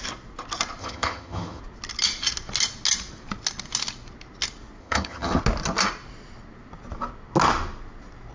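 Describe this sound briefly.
Thin plastic bag around a stack of rigid plastic card holders (top loaders) being handled, crinkling and rustling in irregular bursts. There are scattered sharp clicks and knocks.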